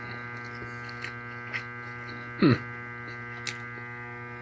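Steady electrical mains-type hum, with a few faint light clicks. About two and a half seconds in comes one short, louder sound that slides down in pitch.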